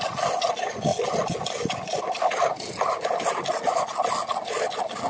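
Buffalo being hand-milked: thin streams of milk squirting into a steel pail, a rhythmic scratchy hiss with each pull on the teat.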